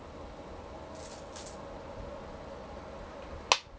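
A Go stone placed on a wooden Go board with one sharp click near the end, over a steady faint hum. Two faint soft scrapes come a little over a second in.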